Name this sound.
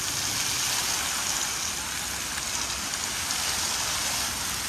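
fountain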